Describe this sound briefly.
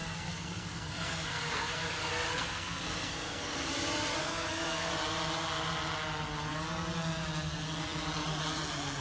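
Quadcopter drone's propellers buzzing with a slowly wavering pitch as it flies in low and sets down on the path to land.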